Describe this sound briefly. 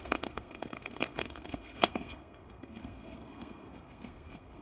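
Knife cutting an onion on an upturned metal pan, the blade tapping and knocking against the pan's surface.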